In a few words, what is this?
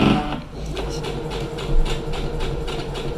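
sewing machine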